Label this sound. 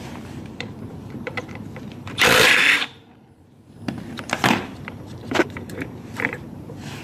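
impact wrench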